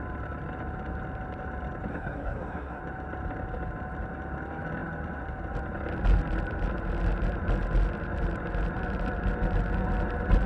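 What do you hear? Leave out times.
Off-road vehicle engine running steadily under way, with a steady whine over the rumble.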